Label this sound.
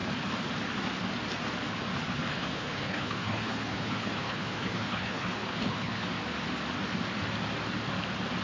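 water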